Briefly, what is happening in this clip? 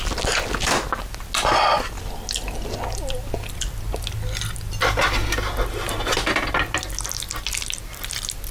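Close-up eating sounds.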